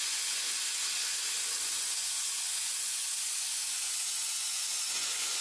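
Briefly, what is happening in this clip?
Steam hissing steadily out of a stovetop aluminium pressure cooker's valve, the weight held tilted to release the pressure slowly after cooking with the burner off.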